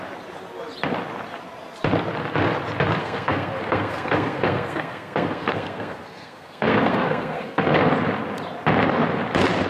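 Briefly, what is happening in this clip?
Daytime aerial fireworks: rapid volleys of firecracker bangs and shell bursts crackling overhead.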